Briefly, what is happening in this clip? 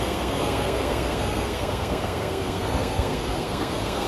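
Boat under way on a lake: a steady rush of water and wind, with a low engine rumble underneath.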